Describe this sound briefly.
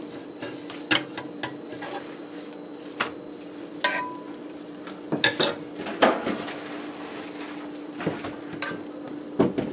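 Metal serving spoon scraping and clicking against a frying pan as chow mein noodles are scooped out, in scattered knocks over a steady low hum.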